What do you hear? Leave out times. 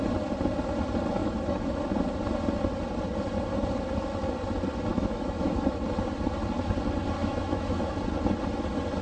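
Steady wind rush over the microphone and the motorcycle's engine running at cruising speed as the bike rides along the road.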